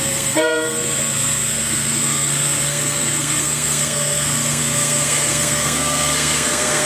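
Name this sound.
train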